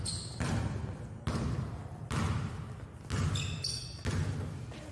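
Basketballs bouncing on a hardwood gym floor, about one sharp bounce a second, each echoing through the large hall.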